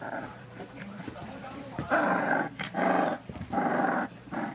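Three-week-old pit bull puppies growling and yelping as they play-fight, with three loud growls in quick succession from about two seconds in.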